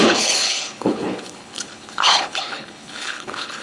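Sticky slime packed with tiny beads being pulled and squeezed out of its tub by hand: a burst of crackly noise in the first second that fades, then a shorter one about two seconds in.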